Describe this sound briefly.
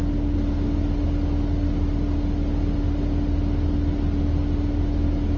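Inside the cabin of a New Flyer C40LFR natural-gas transit bus: the engine and drivetrain drone steadily, with a constant hum tone over a low rumble that does not rise or fall.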